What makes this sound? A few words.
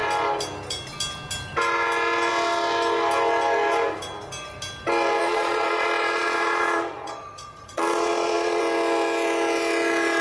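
train horn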